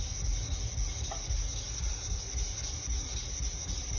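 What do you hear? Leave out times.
A sashimi knife's steel blade being stroked back and forth on a wet whetstone, a steady scraping rub.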